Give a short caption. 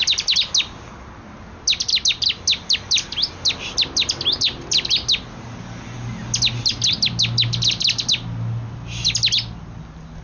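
Bar-winged prinia (ciblek) calling.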